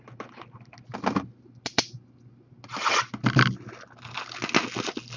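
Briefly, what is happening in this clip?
Plastic shrink wrap on a sealed Panini Contenders football card box crinkling and tearing under the hands. Before that, a few scrapes and a sharp knock as the box is slid across the table.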